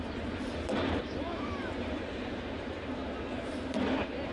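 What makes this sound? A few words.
catcher's mitt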